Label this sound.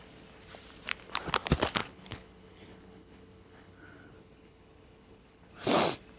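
sniff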